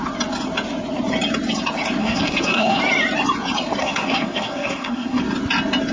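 Small clicks and metallic taps as hands work the brass valve and fittings of a red liquid-fuel camp-stove tank, busiest in the middle, over a steady low rushing sound.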